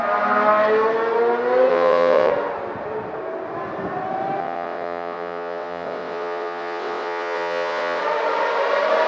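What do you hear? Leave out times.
Ferrari Formula One car's high-revving engine accelerating, its pitch climbing steadily.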